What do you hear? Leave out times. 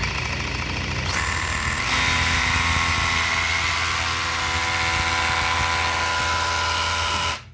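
DeWalt DCH172 20V brushless SDS-plus rotary hammer running in hammer-drill action.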